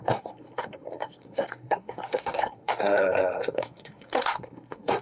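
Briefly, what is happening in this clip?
Clear plastic blister packaging crackling and crinkling as hands peel its cardboard backing away: an irregular run of sharp crackles and snaps.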